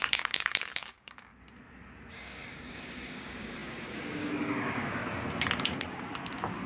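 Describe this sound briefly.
A Rust-Oleum gloss red aerosol spray paint can being used on water.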